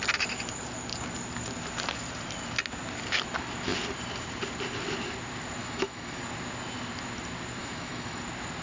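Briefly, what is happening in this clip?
Steady high-pitched insect chorus.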